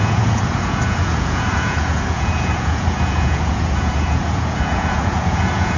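Car engine idling steadily with a low hum, heard from inside the car's cabin.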